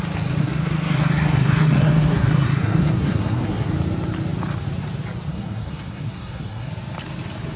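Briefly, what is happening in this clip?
Motor vehicles passing.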